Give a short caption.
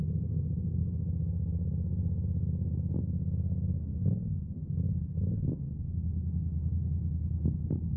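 Yamaha MT-07 parallel-twin engine heard from the rider's seat, running steadily at low road speed.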